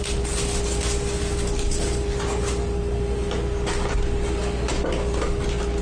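Plastic shrink-wrap crinkling and tearing as it is stripped off a cardboard trading-card box, then the box's cardboard lid being pulled open, with irregular rustles and scrapes of handling.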